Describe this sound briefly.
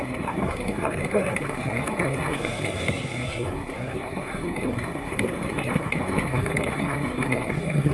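Muffled underwater sound through a GoPro's waterproof housing: scuba divers' regulator exhaust bubbles gurgling and crackling over a steady water rumble.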